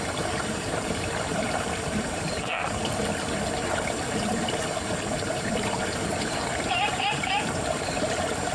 Coffee Maternal grandmother, Puli, Taiwan - Night
First experience.
Zoon H2n MX+XY (2015/8/31 001), CHEN, SHENG-WEN, 陳聖文